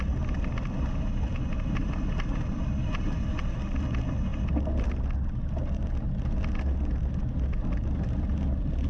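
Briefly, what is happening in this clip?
Mountain bike being ridden with a GoPro recording: steady rumble of wind and tyres on the action camera's microphone, with scattered clicks and rattles from the bike over rough ground.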